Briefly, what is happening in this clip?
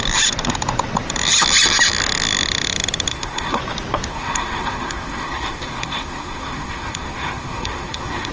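Jigging reel on a fishing rod being handled: a run of small irregular clicks.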